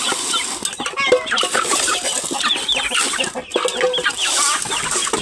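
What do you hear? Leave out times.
Flock of hens clucking and squawking busily as they crowd and jostle at a feed pan, with a few sharp knocks among the calls.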